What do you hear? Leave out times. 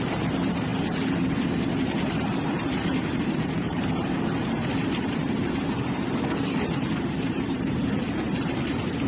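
Engine-driven concrete machinery running steadily while wet concrete slides down a corrugated metal sheet chute.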